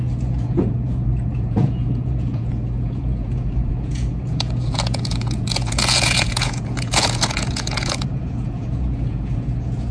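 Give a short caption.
Two soft knocks.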